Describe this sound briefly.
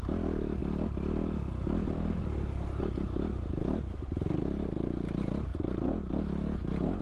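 Dirt bike engine running hard under throttle, its revs rising and falling as it is ridden along a trail.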